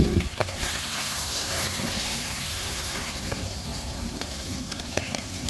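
Catfish and water spinach frying in oil in a wok, a steady sizzle that eases slightly about halfway, with a few light clicks.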